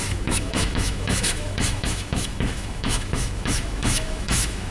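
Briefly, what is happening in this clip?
Chalk writing on a chalkboard: a steady run of faint, irregular taps and short scratches as symbols are written stroke by stroke.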